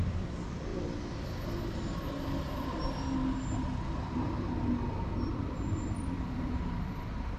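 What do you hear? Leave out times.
City street ambience dominated by road traffic: a steady low rumble of passing cars and buses, with faint voices mixed in.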